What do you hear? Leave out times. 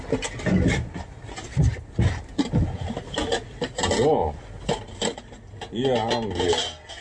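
Metal clinking and knocking as a metal double lunch tin used as a cooking pot is handled and opened: a string of sharp clinks and knocks.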